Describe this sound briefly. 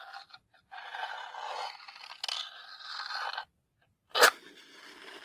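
A wooden safety match head rubbed slowly along the striker strip of a cardboard matchbox in two long scratching passes.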